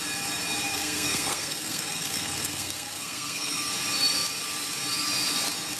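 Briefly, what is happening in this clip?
Flux-cored arc welding (FCAW) on carbon steel plate in the vertical 3G position: the arc crackles and sizzles steadily.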